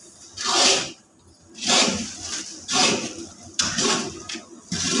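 A long metal paddle scrapes and churns through a thick, gritty mix of lac and abrasive grit (khurand) in a large iron wok. There is one rasping scrape about every second, five strokes in all.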